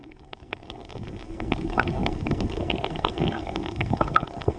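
Flowing water gurgling and bubbling in the test channel, with many small crackles and pops, getting louder about one and a half seconds in.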